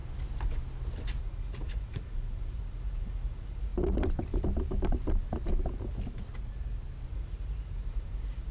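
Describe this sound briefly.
A wet area rug being lifted and folded over on wooden deck boards.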